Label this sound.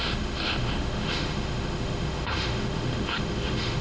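room tone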